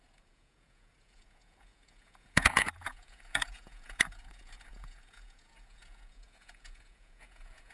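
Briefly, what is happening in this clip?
Downhill mountain bike ridden down a dusty forest trail: tyre noise on the dirt and the bike rattling and clicking over bumps.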